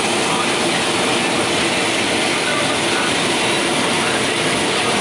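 Combine harvester running while harvesting corn, heard from inside its cab: a loud, steady, even machine noise of engine and threshing gear with no change in pitch.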